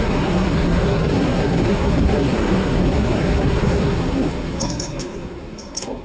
Recording from inside the old water mill at Husån rapids, Trehörningsjö. The mill is of the type called skvaltkvarn with horizontal millstones. The recordings starts just before the water stream is lead to the mill wheel, and then during the water is streaming and turning the millstone. Recording was made during the soundwalk on the World Listening Day, 18th july 2010.